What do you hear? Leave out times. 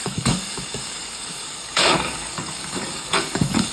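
Covered metal pot being shaken over the burner, the frying cassava inside tumbling and knocking against the pot and its upturned-bowl lid. The knocks come irregularly.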